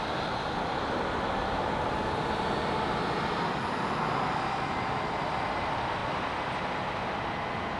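Vehicle engines running steadily, an even continuous noise with a faint steady whine.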